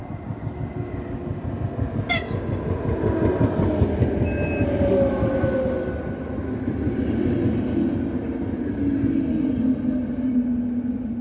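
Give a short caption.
České dráhy class 471 double-deck electric multiple unit pulling in and braking.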